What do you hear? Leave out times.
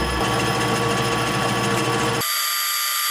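Bench drill press running and drilling small holes through a metal spatula blank, a steady whine from the motor and the cutting bit.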